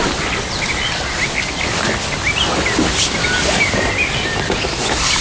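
Small birds chirping in short calls, with a few sharp clicks and rustles from camera bags and gear being handled.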